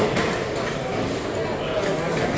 Central LA, Los Angeles, Kalifornien, USA - canter's deli
canter's deli, late lunch time. customers, cutlery and dishes..
22 January, 14:00